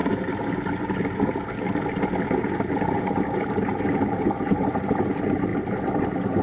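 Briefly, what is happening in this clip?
Washing machine running, heard from a camera submerged in the tub among the laundry: a steady, muffled mechanical hum.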